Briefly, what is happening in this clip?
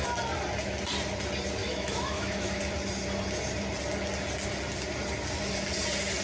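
Fried rice sizzling in a large hot pan as soy sauce is poured over it, a steady frying hiss over a constant low hum.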